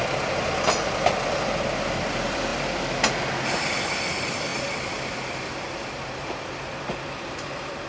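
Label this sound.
diesel railcar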